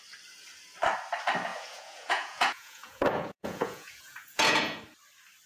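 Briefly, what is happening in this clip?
Metal cookware clattering: a series of sharp knocks and short scrapes as a flat iron griddle (tawa) is handled and set down on a gas stove burner.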